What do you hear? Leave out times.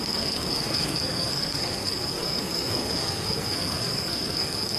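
Steady high-pitched chirring of insects in the grass, one unbroken shrill tone with a slight pulsing, over a soft even background hiss.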